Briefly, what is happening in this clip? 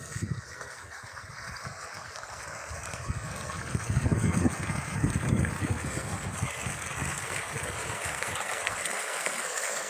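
Water from a tubewell discharge pipe gushing into an irrigation channel with a steady, even rush.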